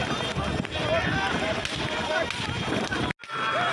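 Men shouting and calling to a pair of racing bullocks pulling a cart, over scattered sharp knocks from hooves and running feet on a dirt track. The sound drops out abruptly for a moment near the end.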